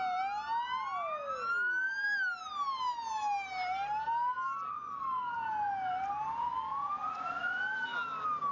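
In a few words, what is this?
siren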